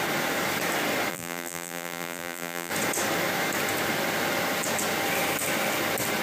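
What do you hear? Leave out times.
Giant African land snails (Achatina achatina) rasping at raw potato slices with their radulae while feeding: faint, irregular high-pitched clicks and crackles, some bunched in quick clusters, over a steady faint hiss.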